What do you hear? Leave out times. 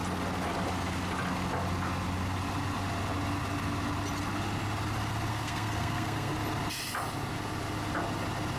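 Heavy diesel engine of earthmoving machinery running steadily.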